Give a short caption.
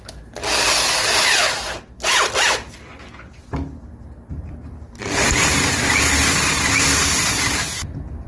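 Electric drill boring into a wooden lamp base with a twist bit.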